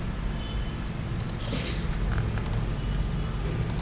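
A few faint computer mouse clicks, made while selecting curves in the CAD program, over near-silent room tone.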